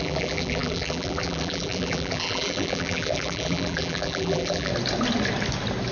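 Drinking water poured from a plastic bottle into a blender jar: a faint running trickle and splash with small ticks, and one sharper click about two and a half seconds in.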